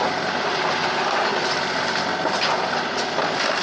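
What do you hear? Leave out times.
Kubota mini excavator's engine and hydraulics running steadily while its grapple tears at a wooden house wall.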